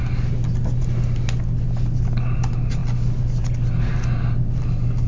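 Soft rustles and light clicks of trading cards and packaging being handled, over a steady low hum.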